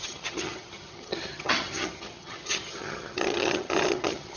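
Brush and hand rubbing and scrubbing on watercolour paper in a series of short, irregular strokes, lifting and cleaning up wet paint. A brief low hum sounds near the end.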